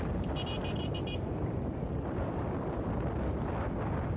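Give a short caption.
Steady wind buffeting the microphone of a phone carried on a moving vehicle, with a low rumble from the ride beneath.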